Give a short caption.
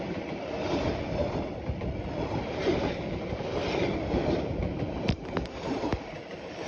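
Vietnamese passenger coaches passing close by: a steady rumble of wheels on rail with rhythmic clatter as the wheels cross the rail joints.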